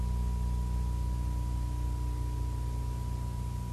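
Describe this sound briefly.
Steady hiss and low electrical hum of a blank stretch of old analog videotape, with a faint thin steady tone above the hum.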